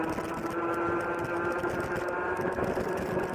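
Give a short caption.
Rotax Junior Max 125cc two-stroke kart engine at full throttle.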